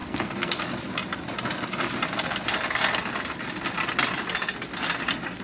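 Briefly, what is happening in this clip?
Plastic shopping cart rolling over a hard store floor, its wheels and basket rattling with a continuous run of small irregular clicks.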